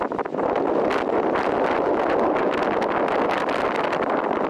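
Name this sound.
wind noise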